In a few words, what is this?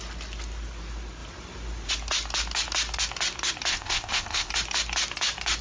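spray bottle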